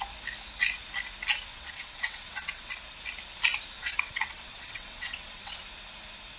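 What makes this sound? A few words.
computer mouse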